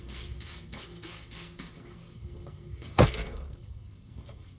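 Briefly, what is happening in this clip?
A few scattered knocks.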